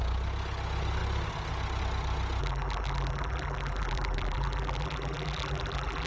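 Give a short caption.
A motor vehicle's engine running steadily, its low hum shifting slightly in pitch now and then.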